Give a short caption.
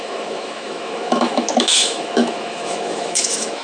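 Chef's knife slicing kimbap rolls on a plastic cutting mat.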